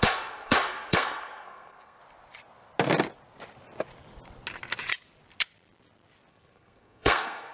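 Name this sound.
pistol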